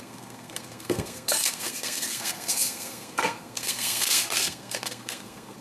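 Styrofoam packing block being handled, turned over and set down on a table: a string of short foam-on-foam scrapes and knocks at irregular intervals.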